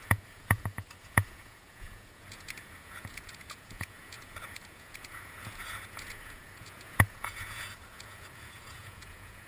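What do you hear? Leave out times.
Irregular sharp clicks and knocks of skis and ski poles striking crusty, churned snow as a skier side-steps and walks uphill on skis.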